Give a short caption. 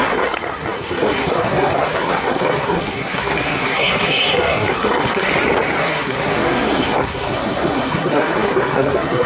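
Wind buffeting the microphone on a moving motorcycle, with the bike's engine and road noise running underneath.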